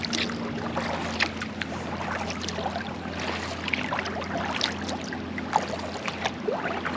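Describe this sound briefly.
Kayak paddle strokes, with irregular splashes and water dripping off the blades.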